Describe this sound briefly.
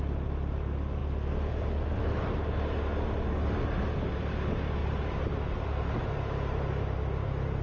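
Motor scooter engine running steadily while being ridden, a continuous low hum under road and wind noise, with a few brief louder swells of hiss along the way.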